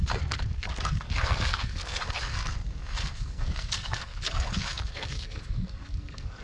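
Shallow muddy water splashing and sloshing irregularly as someone works in it, over a steady low rumble.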